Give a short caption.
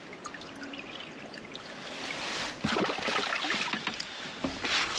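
A fish splashing in a landing net as it is drawn from the lake, with water sloshing and trickling off the net mesh in irregular bursts. Scattered knocks and rustles follow as the net is handled on the bank.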